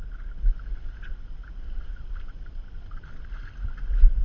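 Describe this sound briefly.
Wind buffeting the microphone in uneven gusts, with small waves lapping and slapping against a fishing boat's hull in irregular little taps.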